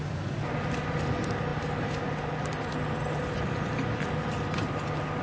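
A steady mechanical hum with a few thin steady tones over it, and scattered light clicks.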